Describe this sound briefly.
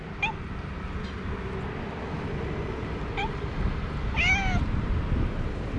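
Stray cat meowing while being stroked.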